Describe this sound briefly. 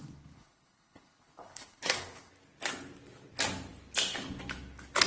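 Hands kneading, stretching and poking glossy slime.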